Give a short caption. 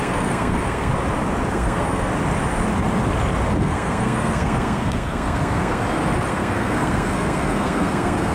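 Steady, even jet roar of an Emirates Airbus A380's four engines on approach to land, heard at a distance outdoors and blended with a hum of road traffic.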